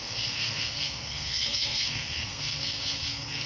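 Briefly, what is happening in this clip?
Katydids calling.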